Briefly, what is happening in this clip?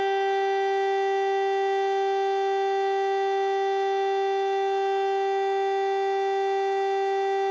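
DS977 motor-driven civil-defence siren sounding one steady, unbroken tone at constant pitch, rich in overtones: the continuous test tone of the Czech monthly siren test.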